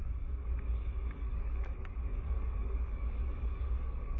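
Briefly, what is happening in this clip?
Mountain bike riding a trail, heard from an action camera mounted on the ride: a steady heavy wind rumble on the microphone and the rattle and tyre noise of the bike, with scattered sharp knocks from bumps.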